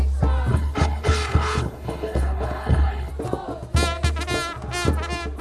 Amsterdam, Netherlands - Extinction Rebellion 2
some more chanting!
Noord-Holland, Nederland, 7 October 2019